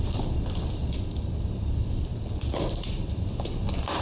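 Packing tape on a cardboard box being cut and worked loose by hand: a few scattered short scrapes and clicks, with a steady low hum underneath.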